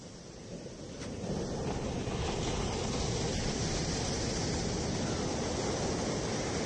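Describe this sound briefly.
Sea surf breaking and washing up a sandy beach: a steady rushing noise that swells and eases, with two quieter lulls between the louder sets of waves.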